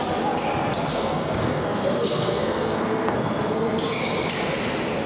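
Basketball game sounds in a gymnasium: sneakers squeaking on the court floor in short high squeals, a ball bouncing, and an echoing din of indistinct voices.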